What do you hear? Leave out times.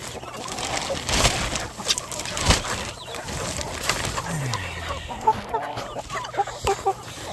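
A flock of chickens clucking.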